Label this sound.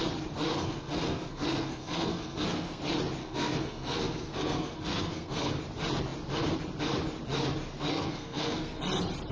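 chanting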